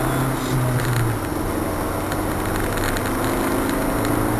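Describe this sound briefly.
Car engine and road noise heard from inside a moving car.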